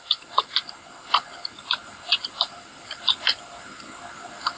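Computer keyboard keys clicking as a web address is typed: quick, irregular keystrokes for about three and a half seconds, then a faint tap or two near the end.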